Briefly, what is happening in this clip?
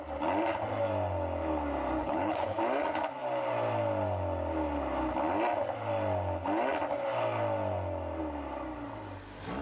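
Ford Focus RS Mk3's turbocharged 2.3-litre four-cylinder through a Milltek sport exhaust, revved up and dropped back again and again in short blips.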